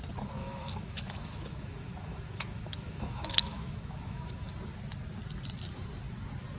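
Outdoor ambience: a steady low rumble with scattered sharp clicks, the loudest about three and a half seconds in, and a thin high buzz that comes and goes.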